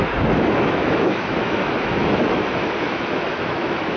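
Ryanair Boeing 737's jet engines at takeoff thrust during the takeoff roll, a steady loud rushing noise, with wind buffeting the microphone.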